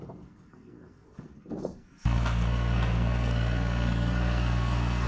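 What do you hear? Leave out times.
Sawn wooden boards knocking and clattering as lumber is handled and stacked, an irregular series of sharp knocks.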